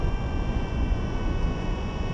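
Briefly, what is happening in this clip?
Airflow buffeting the microphone of a paraglider pilot in flight: a loud, steady rumble, with a thin whine above it that slowly wavers in pitch.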